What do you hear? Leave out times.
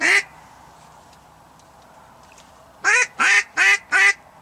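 Duck quacking.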